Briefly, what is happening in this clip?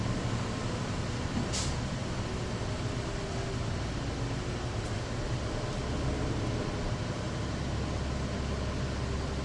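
Cummins ISL diesel engine and driveline of a 2009 New Flyer D40LFR transit bus, heard on board while it drives.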